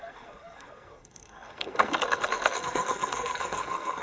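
Fishing reel clicking in a fast ratcheting run with a steady whine, starting about two seconds in and lasting about two and a half seconds, with a hooked fish on the line.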